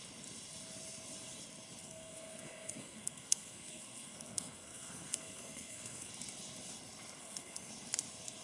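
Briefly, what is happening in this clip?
Wood campfire crackling.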